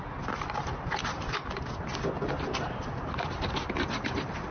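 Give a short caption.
Irregular clicks and knocks of plastic irrigation valve parts and PVC pipe fittings being handled and screwed together by gloved hands.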